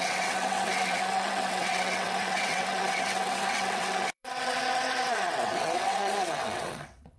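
Countertop blender motor running at speed, blending a liquid batter of eggs, milk and oil, with a steady hum and whine. It cuts out for an instant about halfway, then is switched off and spins down with a falling pitch about six and a half seconds in.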